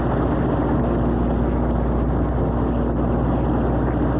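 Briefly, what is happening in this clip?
Commercial fishing boat's engine running steadily: a constant low drone with a hum that swells and fades slightly.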